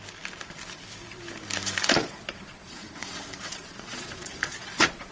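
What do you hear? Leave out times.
Plastic mailer bag and bubble wrap being cut and torn open by hand: continuous crinkling and rustling of plastic with sharp tearing strokes.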